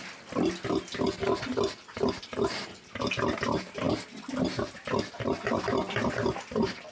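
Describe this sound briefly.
Domestic pig grunting.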